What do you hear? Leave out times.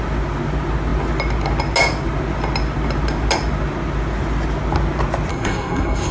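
Metal spoons and a wire whisk clinking against a small glass bowl as honey is stirred into an olive oil and lemon dressing. There are three clear ringing clinks.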